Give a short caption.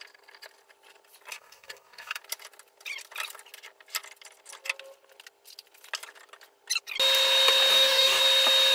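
Wooden handscrew clamps clicking and knocking as they are fitted and turned.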